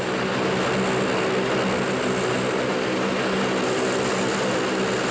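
Lockheed C-130 Hercules turboprop transport in flight, its four propeller engines running with a steady low hum over a rushing noise.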